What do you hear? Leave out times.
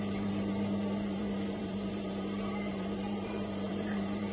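Steady electric hum of a Juki industrial sewing machine's running motor.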